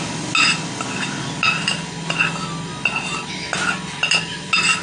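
A steel spoon clinking and tapping against a ceramic plate and a glass bowl: about ten light, separate clinks, each with a short ring, as salt is scraped off the plate into the bowl. A faint steady hum runs underneath.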